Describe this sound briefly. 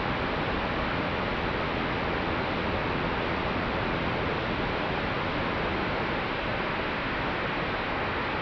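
Loud, steady rush of airflow over the onboard camera of a radio-controlled P-51 Mustang model in flight, with a faint steady hum underneath.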